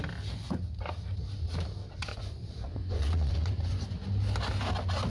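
Scattered plastic clicks and knocks as the air filter box lid is unclipped and handled, over a low rumble that swells about two and a half seconds in and again near the end.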